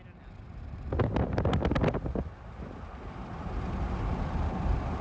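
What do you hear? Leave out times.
Steady road and engine noise of a moving car with wind rushing across the microphone.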